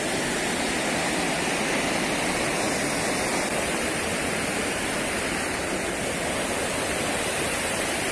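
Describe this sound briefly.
Steady rushing of water from a waterfall, an even, unbroken noise, with a steady high-pitched hiss above it.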